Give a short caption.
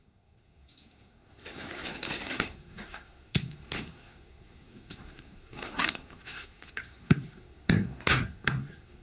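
Wooden pestle pounding in a wooden mortar.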